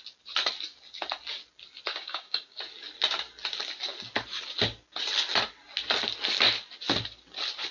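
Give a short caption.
Plastic card holders and packaging rustling and crinkling in irregular bursts as they are rummaged through.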